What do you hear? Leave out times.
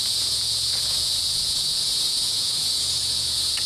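Steady high-pitched buzzing chorus of insects.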